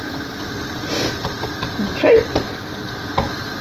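Soft handling sounds of a ball of yeasted naan dough being shaped and pressed flat by hand on a floured stone counter, with a few light clicks, the sharpest about three and a half seconds in.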